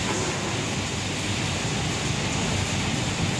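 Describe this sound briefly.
Steady, loud rushing noise of an industrial dust extraction system's fans and air moving through the ducting, with a faint low hum underneath.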